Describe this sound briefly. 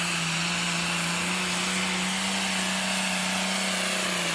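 A pulling tractor's engine runs at full throttle as it drags a weight-transfer sled down the track.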